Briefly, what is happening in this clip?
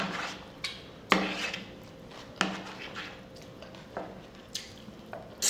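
Close-up eating sounds: a metal spoon clinking and scraping on a plate, mixed with chewing and mouth sounds, in many short, irregular clicks.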